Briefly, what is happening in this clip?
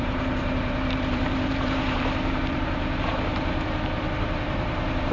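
Ural six-wheel dump truck's engine running steadily while the tipper body is raised and the load of soil slides out.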